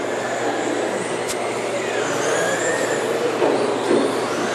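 Radio-controlled formula car's motor whining as it laps a carpet track, the pitch rising and falling with throttle over a steady hiss, with one sharp click about one and a half seconds in.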